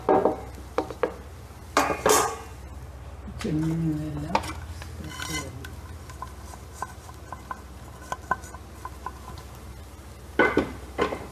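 Metal utensils clattering on a cooking pan: a spatula knocking and scraping in the pan and a steel bowl tipped against its rim, in several loud bursts with light taps in between.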